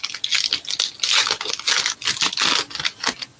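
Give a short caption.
Foil wrapper of an Upper Deck hockey card pack being torn open and crinkled by hand.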